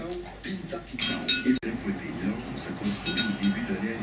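Two brief bursts of light metallic clinking with a short ringing tone, about two seconds apart, over a faint low murmur.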